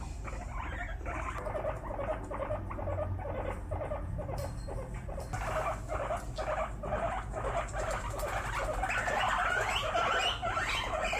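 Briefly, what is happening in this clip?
Guinea pigs vocalising, a long run of rapid soft pulsed chatter.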